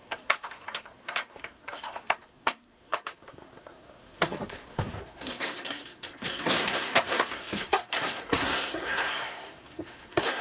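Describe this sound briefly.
Cordless drill-driver spinning in short runs as it backs out the screws holding the metal cover on a breaker panel, with clicks and knocks between the runs.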